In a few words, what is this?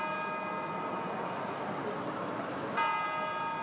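bell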